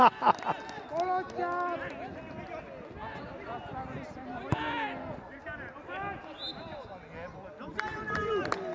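Men's voices calling out across a football pitch, heard from the touchline, with a few sharp knocks, one about four and a half seconds in and several near the end.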